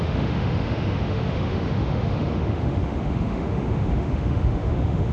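Ocean surf breaking and washing up the beach in a steady rush, with wind buffeting the microphone.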